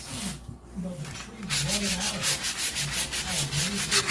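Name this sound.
hand sanding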